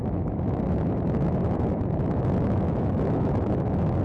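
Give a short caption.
Loud, steady rush of airflow buffeting the microphone of a camera mounted on a hang glider's wing in flight, a low rumble with no breaks.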